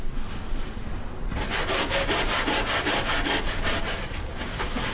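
Paintbrush scrubbing across a canvas in quick, repeated strokes, several a second. The strokes start about one and a half seconds in.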